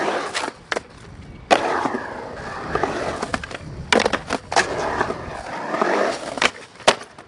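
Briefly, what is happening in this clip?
Skateboard urethane wheels rolling on smooth concrete.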